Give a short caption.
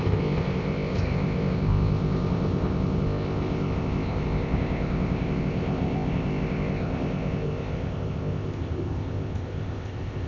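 Van Hool NewA330 city bus heard from inside the cabin, its engine and ZF automatic gearbox running under way with a steady low rumble.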